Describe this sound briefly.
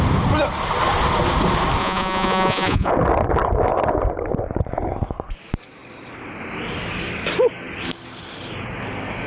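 Water rushing and sloshing along a plastic water slide as a rider slides down it, close to the microphone.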